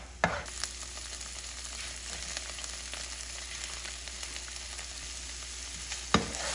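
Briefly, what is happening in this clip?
Vegetables sizzling in oil in a non-stick frying pan, stirred with a wooden spatula that knocks and scrapes against the pan many times.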